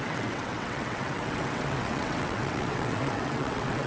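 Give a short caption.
HO-scale model trains running on the layout.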